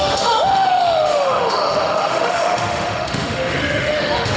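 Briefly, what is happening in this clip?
Indoor basketball game: a basketball dribbled on a hardwood gym floor, with sneaker squeaks and players' voices calling out, all echoing in the gym.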